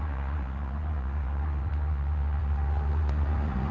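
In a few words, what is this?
road traffic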